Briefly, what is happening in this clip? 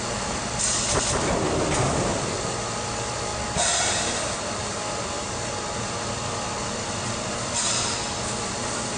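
Sheet-metal guillotine shear running steadily.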